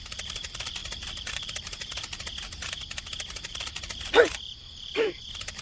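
Rapid cricket-like insect chirring with a steady high tone, broken by two short, loud squeaky cries less than a second apart near the end.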